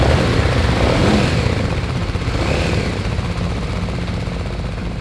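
Several police patrol motorcycles' engines running together, a steady low rumble that slowly grows quieter.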